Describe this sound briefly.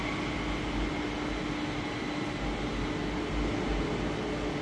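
Electric underground commuter train on line L7 at the platform: a steady hum.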